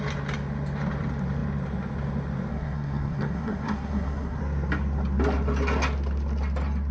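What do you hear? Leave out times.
New Holland Kobelco 50.2 mini excavator's diesel engine running steadily as its bucket digs into and shifts a heap of split firewood.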